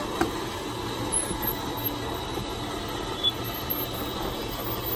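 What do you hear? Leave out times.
Electric bedroom slide-out of a Forest River Forester 3011DS motorhome retracting: the slide motor runs steadily with a low hum as the room moves in, with a few scrapes and knocks along the way.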